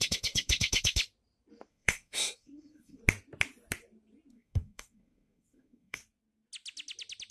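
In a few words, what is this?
prinia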